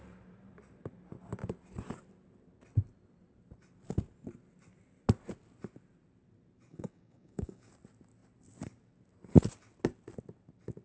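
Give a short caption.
Handling noise from a camera being moved and propped up at floor level: a dozen or so scattered knocks and taps with soft rustling between them.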